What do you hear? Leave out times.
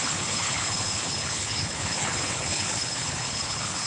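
Erickson S-64 Air-Crane heavy-lift helicopter running with its rotors turning: a steady high-pitched turbine whine from its twin turboshaft engines over the rush and rumble of the rotors.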